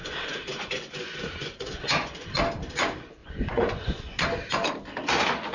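Tie-down chains and binders being handled on a flatbed trailer deck: a series of sharp metal clanks and rattles, several separate knocks from about one and a half seconds in, as the load's securing chains are taken off.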